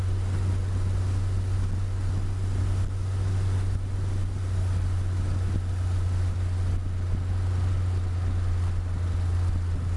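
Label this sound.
car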